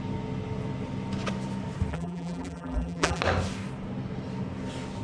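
Bread dough being handled by hand on a floured wooden workbench: light taps, then one sharp knock on the wood about three seconds in. A steady machine hum runs underneath.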